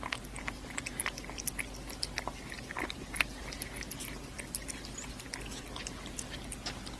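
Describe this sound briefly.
A cat eating shredded wet canned cat food from a glass bowl: faint, irregular quick clicks and smacks of chewing and lapping, over a low steady hum.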